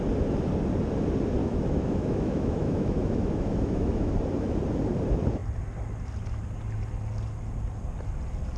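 Rushing river water below a low dam, mixed with wind on the action camera's microphone, as a steady dense noise. About five and a half seconds in it cuts off abruptly to a much quieter river ambience with light wind.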